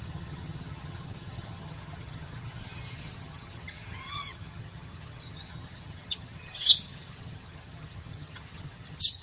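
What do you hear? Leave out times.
Macaques calling.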